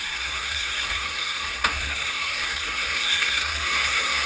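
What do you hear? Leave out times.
Kid kart's small engine running under load as the kart laps the track, heard from onboard with a heavy low wind rumble on the camera microphone.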